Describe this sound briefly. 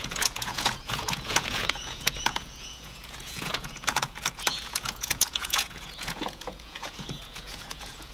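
A cable-tied bundle of rubber spark plug wires being pulled through a tight engine bay by hand: the leads and plastic wiring loom rustle, scrape and click against engine parts.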